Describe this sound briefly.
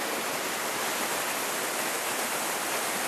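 Mountain stream rushing over rocks and down a small cascade.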